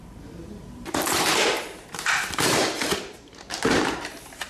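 Clear plastic blister pack on a cardboard card being torn open by hand: a run of crinkling, crackling bursts that starts about a second in.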